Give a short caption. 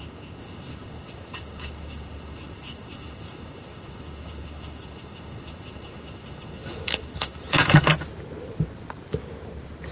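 Alcohol marker tip stroking on card stock, faint and repeated.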